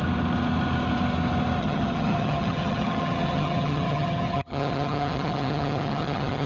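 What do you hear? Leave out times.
Tractor-driven threshing machine running steadily under load as dried berseem clover plants are fed into it, a deep engine drone with a steady whine above it.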